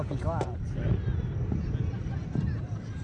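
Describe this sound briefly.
Aerial fireworks shells bursting: a series of sharp booms and crackles at irregular intervals over a steady low rumble.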